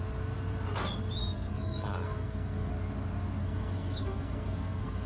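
Hydraulic excavator's diesel engine running steadily under working load, heard from inside the operator's cab, with a steady higher hum over a deep drone while the boom, arm and bucket are worked and the upper body swings. A sharp click sounds about a second in.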